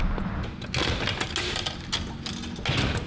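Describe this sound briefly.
Clicks, knocks and thuds from a metal parcel locker door and cardboard mailing boxes being pulled out and handled.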